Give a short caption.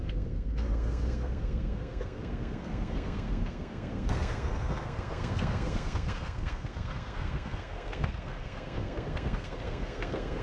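Off-road 4x4 driving slowly over a rocky trail: low engine and drivetrain rumble, heavy wind buffeting on the microphone, and scattered knocks from the rocks underneath.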